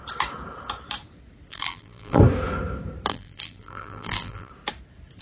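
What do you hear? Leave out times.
Civivi Conspirator button-lock folding knife with wood scales being flicked open and shut again and again: about a dozen sharp, unevenly spaced metallic clicks as the blade snaps into the lock and the button releases it, with faint rustle of handling between them.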